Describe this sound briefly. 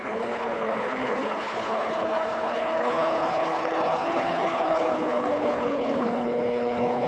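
Sport-bike engines at a drag strip.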